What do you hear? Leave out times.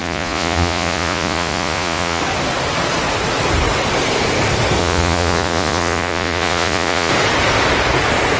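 Spring-fed mountain stream rushing over boulders and a small waterfall.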